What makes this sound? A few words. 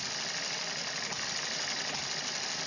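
model engine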